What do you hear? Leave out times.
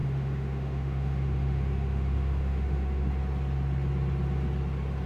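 Narrowboat's inboard diesel engine running steadily under way, a constant low hum with a deep, even note.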